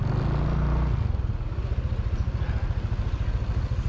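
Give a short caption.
Small motorbike engine running at low speed.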